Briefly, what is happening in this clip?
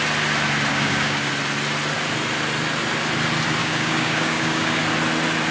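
Off-road vehicle's engine running steadily while it drives through a deep flooded crossing.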